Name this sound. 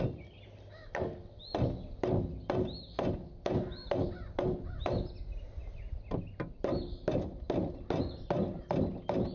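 mallet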